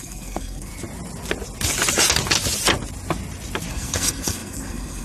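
A folded paper user manual rustling as it is opened out and its pages flipped: short crisp rustles and crackles, thickest about one and a half to two and a half seconds in, with another brief rustle about three and a half seconds in.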